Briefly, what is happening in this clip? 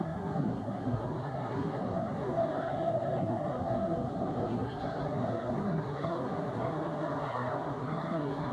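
Diesel locomotives on a loaded coal hopper train running steadily as they draw closer, a low engine drone with a thin steady whine over it, mixed with the rumble of the passing hopper cars.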